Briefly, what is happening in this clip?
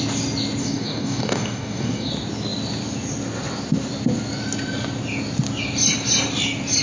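Outdoor ambience.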